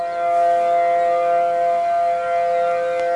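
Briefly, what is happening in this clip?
Federal Signal outdoor civil defense warning siren sounding a steady wail, several held tones together at an even pitch: the public alert for the approaching hurricane.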